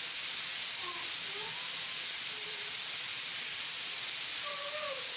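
Chicken breasts sizzling in a frying pan: a steady hiss of frying.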